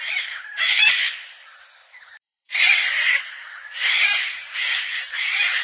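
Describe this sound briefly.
Gang-gang cockatoo calling: a quick run of harsh, rasping, creaky calls, one after another.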